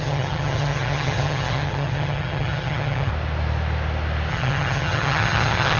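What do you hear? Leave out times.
Cessna T206H's turbocharged six-cylinder piston engine and propeller droning through a takeoff run.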